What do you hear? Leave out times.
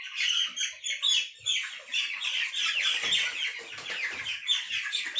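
Many broiler chicks peeping at once: a dense chorus of high chirps that swells louder in several stretches, with a few short knocks in between.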